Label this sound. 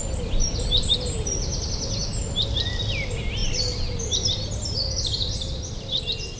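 bird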